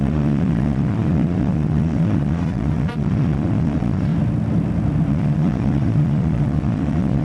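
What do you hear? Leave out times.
Steady loud rumble of a warship under way, its machinery running and wind across the deck, with a few faint ticks.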